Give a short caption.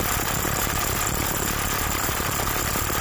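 A few faint clicks.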